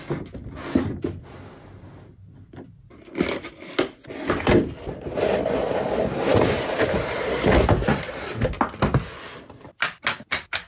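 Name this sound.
plastic packaging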